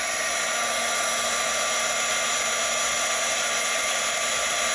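Embossing heat tool running, blowing hot air steadily with a faint whine to melt embossing powder on a card.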